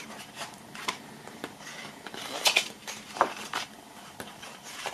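Pages of a glossy photo booklet being turned by hand: faint paper rustling with a few sharper page flicks a little past the middle.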